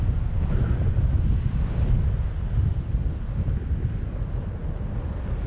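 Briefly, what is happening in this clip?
Wind from the flight buffeting the action camera's microphone under a tandem paraglider: a steady, deep, fluttering rush of air.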